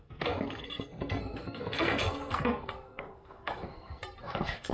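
Motorcycle front axle being worked out through the fork legs and wheel hub by hand: metal-on-metal scraping and clicking, heaviest in the first few seconds, then a few separate clicks and knocks.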